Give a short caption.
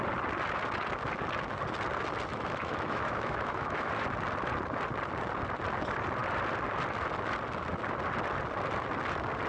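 Steady rushing noise of a train in motion, with wind on the microphone.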